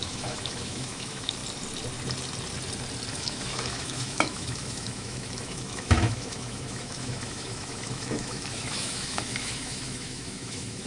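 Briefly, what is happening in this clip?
Ground spice paste frying in hot oil in an aluminium pot, a steady sizzle and bubble, the spice-frying stage of a beef curry before the meat goes in. There are a few knocks.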